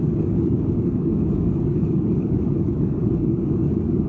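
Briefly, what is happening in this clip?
Steady low rumble of airport apron noise: jet aircraft and ground vehicles.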